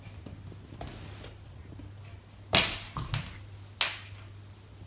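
A kitten's paws and body scuffing and bumping on a hardwood floor as it stumbles and flops onto its side, still unsteady from anesthesia. There are a few short, sudden scuffs: one about a second in, the loudest near the middle followed by two smaller ones, and another about four seconds in.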